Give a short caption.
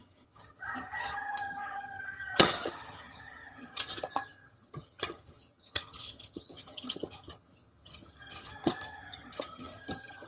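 An axe chopping and splitting firewood on a chopping block.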